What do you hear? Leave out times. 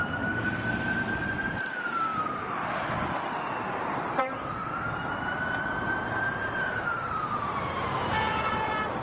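Sirens of a fire engine and an ambulance responding Code 3 on a freeway.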